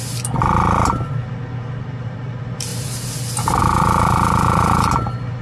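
Compressed air hissing out of an airbrush fed by a budget airbrush compressor, in on-off bursts as the trigger is pressed and let go: a short burst about half a second in and a longer one of about a second and a half near the end. Each burst carries a strong whistling tone over a low hum.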